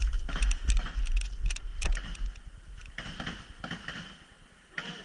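Semi-automatic pistols firing a quick string of shots in the first two seconds or so, over a low wind rumble on the camera's microphone, followed by softer rustling noise.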